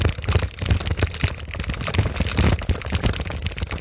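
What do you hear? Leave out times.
Wind buffeting the microphone of a camera on a moving bicycle: a loud low rumble that swells and dips in gusts.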